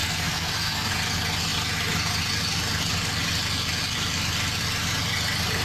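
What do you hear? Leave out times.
Engine-driven insulation blowing machine on a box truck running steadily, feeding blown-in insulation through a long hose, with a low hum and fast even pulsing.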